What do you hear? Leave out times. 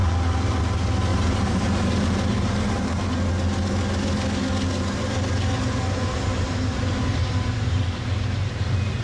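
Union Pacific double-stack intermodal train passing close by.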